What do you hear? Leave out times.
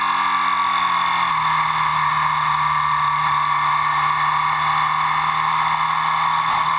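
Ducati Sport 1000 Sportclassic's air-cooled L-twin engine running at road speed, its pitch dipping and picking up again a few times as gears are changed, over steady wind and road noise.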